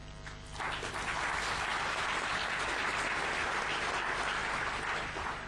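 Audience applauding, starting suddenly about half a second in, holding steady, then dying away near the end.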